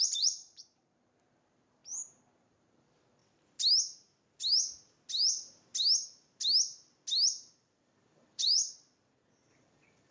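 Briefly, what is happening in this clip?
Caged male sunbird singing.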